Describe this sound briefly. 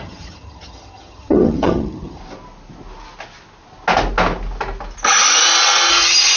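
Wooden boards being knocked and shifted on sawhorses a few times.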